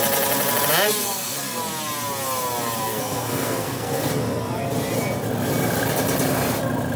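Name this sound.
motorcycle engine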